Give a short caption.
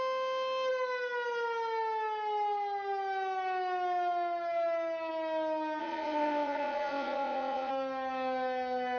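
American Signal T-121 electromechanical outdoor warning siren sounding a loud, steady tone.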